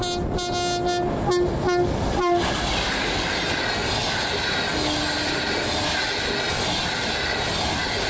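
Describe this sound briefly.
A diesel locomotive's air horn sounds in a string of blasts as it approaches, ending in several quick short toots.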